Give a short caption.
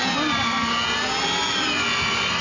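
Electric motor of the pipe-facing tool on an HDPE butt-fusion machine running.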